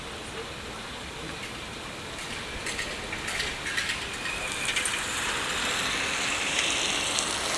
Berlin: Vermessungspunkt Maybachufer / Bürknerstraße - Klangvermessung Kreuzkölln ::: 22.08.2012 ::: 02:41